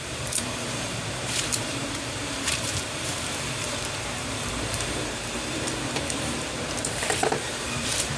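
Scattered light clicks and taps of a disassembled Realme C11 smartphone's plastic frame and parts being handled and set down, with the loudest cluster of clicks about seven seconds in, over a steady low background hum.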